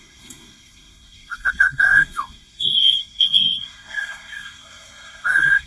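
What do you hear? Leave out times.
Common iora (cipoh) singing: clear whistled notes, several sliding sharply downward, broken up by three fast rattling runs of repeated notes, in bursts with short pauses between.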